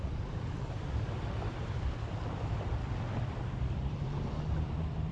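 Wind buffeting the action camera's microphone over the wash of surf on the beach. In the second half a low motor hum rises in pitch.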